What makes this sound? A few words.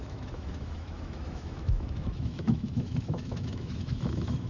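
animal hutch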